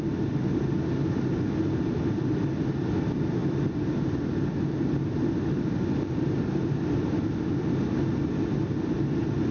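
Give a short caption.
Steady cabin noise aboard a Boeing 757-232 in flight, heard from a window seat by the wing: a constant low rumble from its Pratt & Whitney PW2037 turbofans and the airflow past the fuselage, with a faint steady hum.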